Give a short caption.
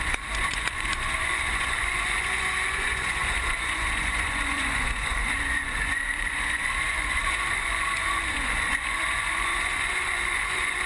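Dwarf race car's engine heard on board at racing speed on a dirt oval.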